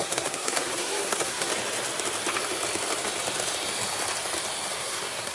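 Model train running along the track: a steady rolling whir with a stream of quick light clicks over the rail joints.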